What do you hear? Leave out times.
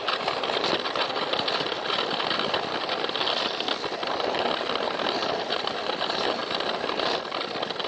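Battery-powered Plarail toy train running along plastic track, its small motor and gears whirring steadily, with an occasional click as it passes over the track joints.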